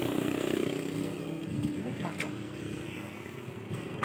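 Road traffic: a passing motor vehicle's engine running steadily and fading as it moves away.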